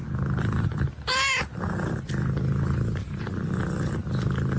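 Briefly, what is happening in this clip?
A nursing mother cat purring steadily.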